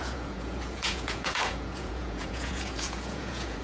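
Glossy magazine pages being flipped by hand, with a few quick paper snaps between one and two seconds in.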